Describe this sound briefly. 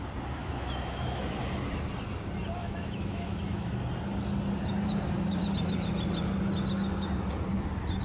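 Street traffic: vehicle engines and tyres give a steady low rumble.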